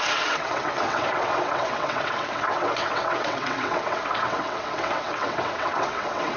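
Chopped onion and sauces sizzling and crackling gently in hot oil in a frying pan, with a few light clicks as a metal spoon scrapes tomato ketchup into the pan.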